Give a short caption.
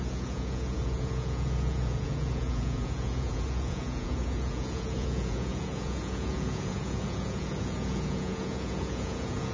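Sugar mill machinery running: a loud, steady noise with a low hum and a steady mid-pitched tone.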